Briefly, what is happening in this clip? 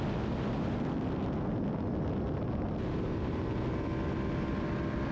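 Ducati Panigale V2's 955 cc twin-cylinder engine running at freeway speed, with heavy wind rush on the microphone.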